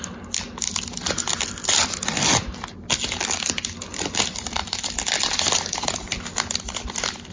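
Foil wrapper of a Pokémon booster pack crinkling in the hands as it is torn open, an irregular run of crackles and rips.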